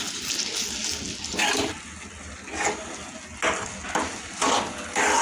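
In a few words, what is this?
spoon stirring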